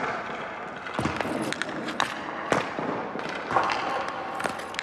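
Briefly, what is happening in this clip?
Ice hockey pucks being shot with a stick and striking the boards, net and ice, as irregular sharp cracks, several close together at times, echoing around an indoor rink.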